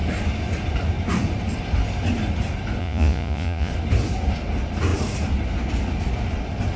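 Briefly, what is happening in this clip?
A freight train rolling past.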